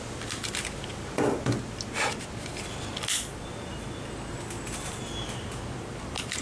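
Close handling noises of paracord and small gear: four light clicks and taps in the first half, then only a faint steady background.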